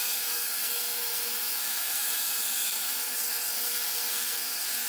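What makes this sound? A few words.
joiner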